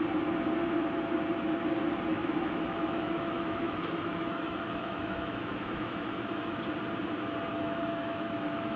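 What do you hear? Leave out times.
High-frequency PVC welding machine running between welds.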